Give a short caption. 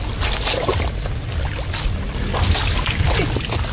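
Hands and feet splashing and sloshing in shallow muddy floodwater among grass: irregular small splashes and squelches over a low steady rumble.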